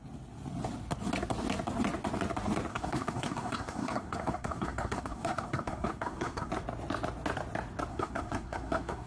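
Skateboard wheels rolling across the joints between concrete paving slabs, a steady clacking of about four knocks a second that grows fainter near the end.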